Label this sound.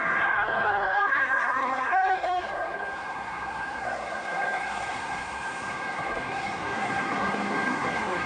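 ambulance siren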